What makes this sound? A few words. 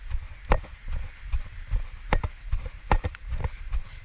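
footsteps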